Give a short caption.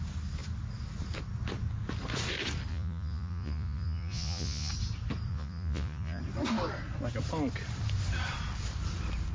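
Steady wind rumble on the microphone outdoors, with footsteps and scattered clicks and knocks from players moving around a concrete tee pad.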